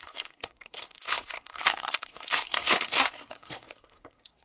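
Trading-card pack wrappers crinkling and rustling in the hands, in a run of bursts for about three seconds, with a few short clicks from cards being handled.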